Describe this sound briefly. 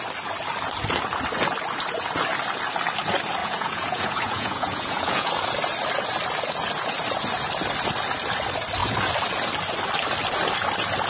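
Thin streams of water trickling and dripping steadily down a mossy rock face onto wet stones: a small, low-flow waterfall that runs drop by drop rather than falling in a sheet.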